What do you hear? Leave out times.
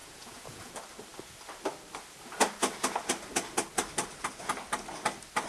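Paintball fire.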